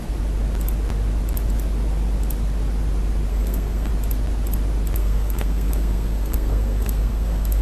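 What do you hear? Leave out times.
Computer mouse clicking: a scattered series of short, sharp clicks, often in quick pairs.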